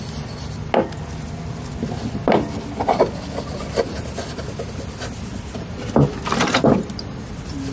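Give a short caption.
A cloth rag rubbing boiled linseed oil into a hickory hammer handle.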